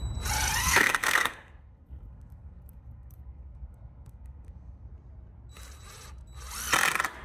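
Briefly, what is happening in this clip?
DeWalt cordless drill driving deck screws into pressure-treated lumber, in two runs.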